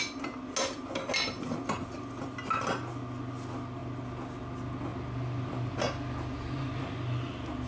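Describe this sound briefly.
Metal parts clinking and knocking irregularly as the rear differential pinion, bearing and spacers are handled and fitted into the casing by hand.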